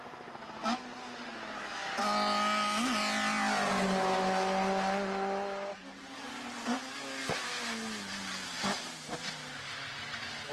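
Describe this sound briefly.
VW Golf 1 GTI race car's four-cylinder engine revving hard up the hill, its pitch climbing through each gear and dropping at the shifts and when braking for corners. A few sharp cracks stand out along the way.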